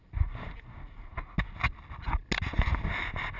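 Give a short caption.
Wind buffeting a GoPro's microphone in gusty swells, mixed with rubbing, clicks and knocks as the camera is handled and fitted.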